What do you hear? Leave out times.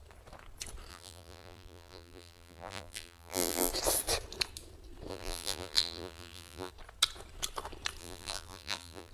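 Close-up eating sounds of a person chewing spicy food: a steady run of short, crisp crunches and chewing.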